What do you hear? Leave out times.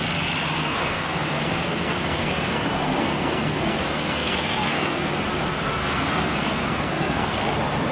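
Heavy diesel trucks driving past on the highway, engines running steadily.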